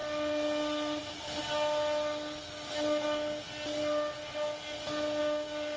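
CNC router spindle whining at a steady pitch, with a hiss, as a carving bit cuts relief patterns into a wooden panel; the whine dips briefly every second or two as the cutting load changes.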